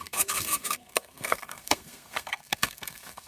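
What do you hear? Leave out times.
Yellow Labrador retriever crunching and chewing on something hard, a rapid, irregular run of sharp cracks and crunches.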